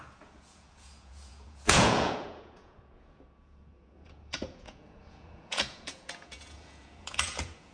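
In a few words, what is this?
gunshot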